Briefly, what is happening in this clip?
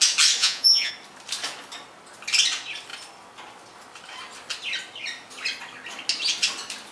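Budgies rustling and fluttering in a dish of wet lettuce leaves as they eat and bathe in it: bursts of crackling leaf rustle and wing flaps that come and go in clusters.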